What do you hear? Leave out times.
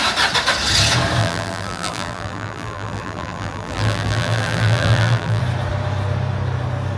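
A motor vehicle's engine.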